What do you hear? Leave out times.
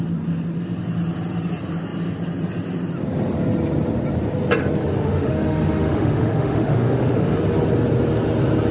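Diesel engines of road rollers running steadily while they compact fresh asphalt, with a low, even engine hum.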